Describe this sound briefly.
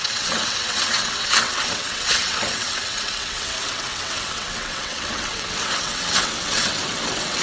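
Silicone spatula stirring and scraping rice in a stainless steel saucepan, with a scattering of light knocks against the pot, over a steady hiss.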